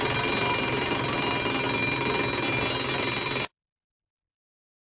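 Alarm clock ringing continuously, a dense, shrill bell ring that cuts off suddenly about three and a half seconds in.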